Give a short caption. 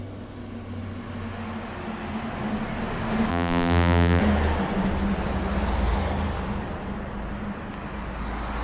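Road traffic: a low engine hum with several vehicles passing one after another, each swelling and fading.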